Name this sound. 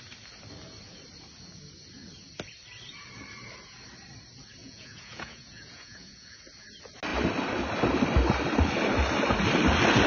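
water splashing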